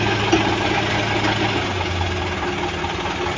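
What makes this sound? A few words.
excavator engine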